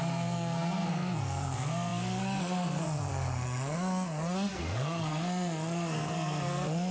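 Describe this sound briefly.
STIHL petrol chainsaw cutting into a thick tree trunk.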